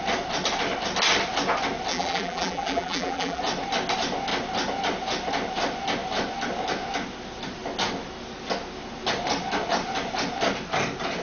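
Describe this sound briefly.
Desktop inkjet printer at work.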